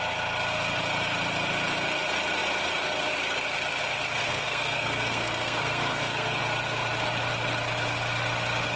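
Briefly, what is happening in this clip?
Excavator-mounted vibratory pile hammer driving steel sheet piles into hard ground.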